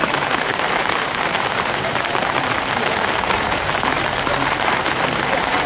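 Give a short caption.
Steady patter and hiss of water on wet pavement, from rain and shallow floodwater running across a paved lane.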